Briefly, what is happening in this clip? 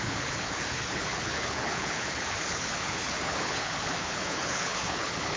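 Heavy tropical rain pouring steadily onto a road, mixed with the wet tyre hiss of motorcycles and cars passing on the flooded tarmac.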